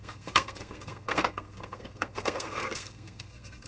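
Handling noise from a plastic model kit and a small battery case: scattered light clicks and knocks, one sharper click about half a second in, and brief scraping rustles as the model is turned and the case with its wires is picked up.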